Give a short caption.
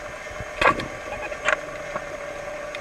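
Underwater ambience: a steady hum with scattered sharp clicks and crackles.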